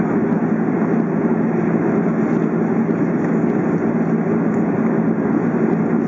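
Steady cabin noise inside an Airbus A330 in flight: an even, low rush of jet engines and airflow with a faint steady hum, unchanging throughout.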